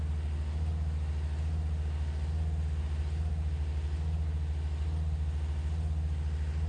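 A heavy engine idling steadily, a constant low drone.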